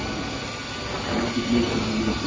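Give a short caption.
Carpet-cleaning extraction wand drawn across a shag area rug, its vacuum pulling air and water through the pile with a steady rushing hiss.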